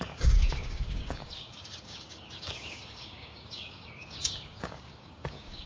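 Footsteps and small knocks on a doorstep, with a heavy low thump about half a second in and a sharp click a little past the middle, over a quiet background.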